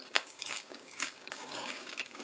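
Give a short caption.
Close-miked biting and chewing of a canelé, its crisp outer crust crunching in a dense run of small crackles.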